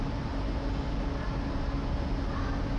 auf den bahnhofgleisen am frühen abend, eine zugansage
soundmap nrw:
social ambiences, topographic field recordings
bahnhof, gleis